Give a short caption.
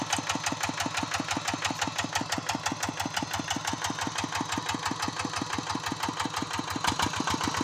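Single-cylinder diesel engine of a Kubota-powered hand tractor idling with an even, rapid chug.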